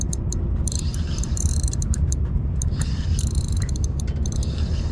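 Daiwa Exist 5000D-C spinning reel being cranked to retrieve a jig: runs of fast, light clicks, several a second, coming in spurts, over a low steady rumble.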